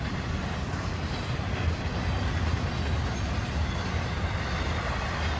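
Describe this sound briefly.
Florida East Coast Railway intermodal freight train passing.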